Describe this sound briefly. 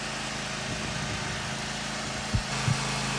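John Deere lawn tractor engine running at a steady speed as the tractor is driven down trailer ramps.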